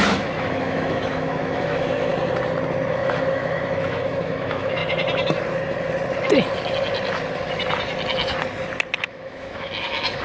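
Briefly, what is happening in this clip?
A loud, steady machine drone holding one constant pitch.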